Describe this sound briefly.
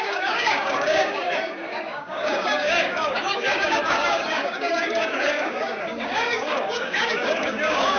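Several men shouting and arguing over one another in a heated quarrel, a dense, continuous tangle of raised voices with no single speaker standing out.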